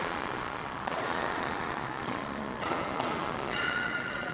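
Badminton rackets striking a shuttlecock in a rally: sharp cracking hits, three in a few seconds, the last two close together, over a steady background murmur from the crowd in the hall.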